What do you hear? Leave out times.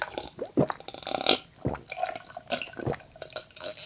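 Close-up chewing of crispy deep-fried food, breaded cutlet and hash brown, heard through an in-ear binaural microphone.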